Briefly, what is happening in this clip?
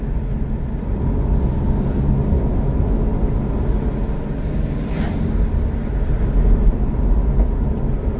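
Steady low rumble of road and engine noise inside a moving car's cabin at cruising speed, with a few brief knocks along the way.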